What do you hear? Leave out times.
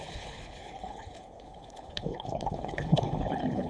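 A scuba diver's exhaled bubbles from the regulator, heard underwater.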